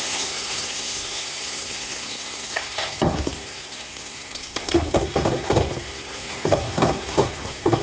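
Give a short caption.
Fish sauce sizzling hard as it hits hot oil, fried garlic and sugar in a wok, the sizzle slowly easing off.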